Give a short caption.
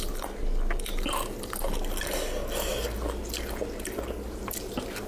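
Close-up chewing and biting of spicy braised chicken pieces such as wing tips and cartilage, with irregular small crunchy clicks throughout, over a low steady hum.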